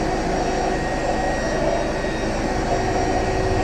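Steady whooshing hum of a running blower, with a few faint steady tones in it and no change in level.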